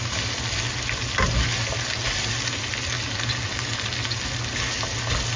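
Sliced bell peppers and onions sizzling in a hot skillet as they are tossed with silicone-tipped tongs, with two light clicks a little over half a second in.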